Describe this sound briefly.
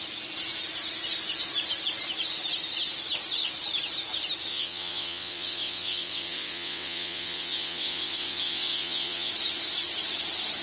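Hundreds of young ducklings and chicks in a brooder pen peeping without a break, a dense high chorus of short cheeps.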